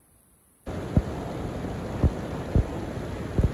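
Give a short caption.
Kwik Lok bag-closing machine running amid packing-line machinery: a steady mechanical noise with frequent irregular clicks and knocks.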